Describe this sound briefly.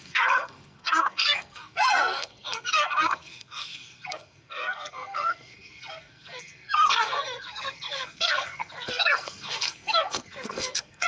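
Grey francolins calling: scattered short calls.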